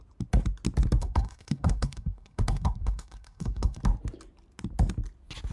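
Typing on a computer keyboard: irregular key clicks in quick runs, with short pauses between them.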